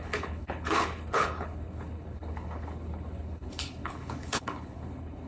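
Tin cans and plastic bottles being set down on a plastic shelf: a handful of sharp knocks and clinks, the two loudest close together about a second in and a few more later, over a steady low hum.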